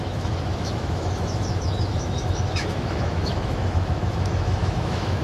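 3TE10M diesel locomotive's two-stroke 10D100 engines running with a steady low rumble as it approaches, growing slightly louder toward the end. Birds chirp several times over it.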